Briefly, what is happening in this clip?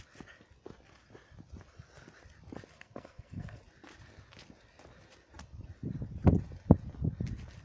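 Footsteps on a paved path, with the rubbing and low rumble of a handheld camera moving on the walk.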